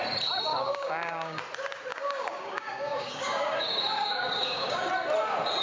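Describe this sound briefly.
Gym ambience: a basketball bouncing on the hardwood court amid many overlapping voices of players and spectators, echoing in a large hall, with a few brief high squeaks.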